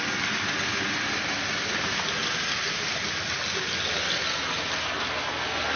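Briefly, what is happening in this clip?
HOn3 scale model diesel locomotive running.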